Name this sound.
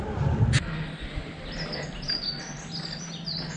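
bird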